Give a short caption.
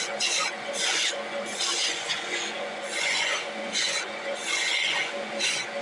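Wood lathe running with a steady hum while a hand-held turning chisel scrapes and cuts a spinning wooden bed leg.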